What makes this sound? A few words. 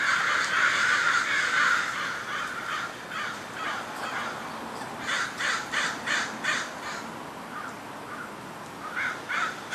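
crow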